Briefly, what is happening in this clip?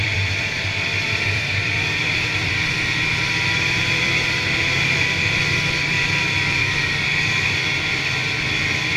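Snowmobile engine running at a steady trail-cruising speed, its pitch drifting slightly up and down, with a steady hiss of track and wind noise.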